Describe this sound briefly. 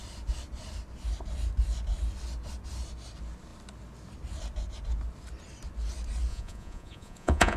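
A crayon scratching and rubbing in quick strokes over paint-covered paper.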